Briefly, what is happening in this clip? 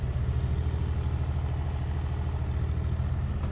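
Diesel engine of a John Deere 5050 tractor running steadily under load while it hauls a trolley heavily loaded with soil.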